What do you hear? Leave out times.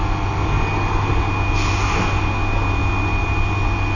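Wet-rotor circulation pump on a Laddomat 21 wood-stove charging unit running steadily: a low electric hum with a thin high whine over it, and a few faint clicks.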